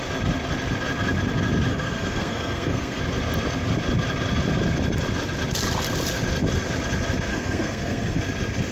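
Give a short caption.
An engine of the well-drilling equipment running steadily, with a few faint steady high tones over an uneven low rumble that swells now and then.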